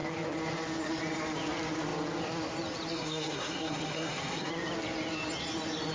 Derrysallagh, Geevagh, Co. Sligo, Ireland - Bees in Fuscia
I was sitting in the sunshine outside when I noticed the fuscia bush was humming with the sound of bees. I mounted the recorder on a large tripod and set it so the microphone was in the flowers surrounded by the bees. I don't remember exactly what time it was but it was as the sun was nearing the horizon.